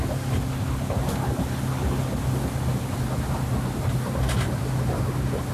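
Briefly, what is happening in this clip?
Mercury 150 Pro XS outboard motor running steadily with the boat under way, its hum mixed with wind buffeting the microphone and rushing water.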